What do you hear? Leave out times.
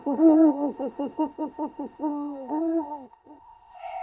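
Eurasian eagle-owl calling.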